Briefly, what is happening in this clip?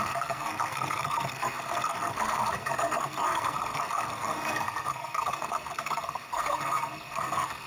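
Wind and water rushing past a small Sunfish sailboat under way in strong wind: a steady, loud rush that surges and dips irregularly.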